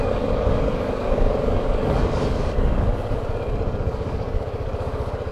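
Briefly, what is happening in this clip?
BMW G310 GS single-cylinder motorcycle engine running as the bike rolls at low speed.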